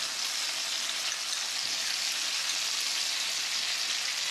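Butter sizzling steadily in a skillet with a dollop of honey and orange juice just added, as a hiss that holds even throughout.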